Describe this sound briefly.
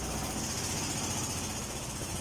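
Engine of a wooden river boat running steadily underway, a low knocking rumble, under a constant hiss of wind and water.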